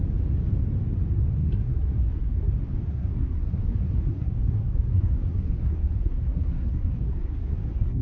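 Steady, deep rumble of the Hunga Tonga-Hunga Ha'apai submarine volcano's eruption column, with no separate blasts.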